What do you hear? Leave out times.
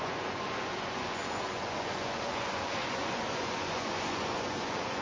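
Airbus A321neo's twin turbofan engines running loud and steady as the airliner rolls along the runway, with a faint whine that slides in pitch.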